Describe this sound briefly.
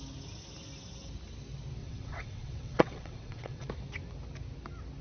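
Tennis rally.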